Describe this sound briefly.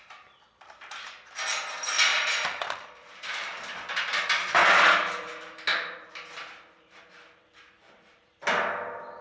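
Steel pallet-rack frame parts being handled on a concrete floor: a series of clanks and scrapes with metallic ringing, in separate bursts broken by short silences.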